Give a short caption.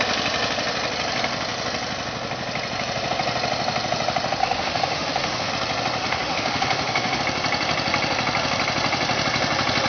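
Single-cylinder diesel engine of a two-wheel power tiller running steadily under load as it ploughs through waterlogged paddy mud.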